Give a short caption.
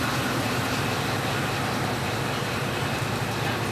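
Diesel locomotive engine running steadily, a continuous low drone.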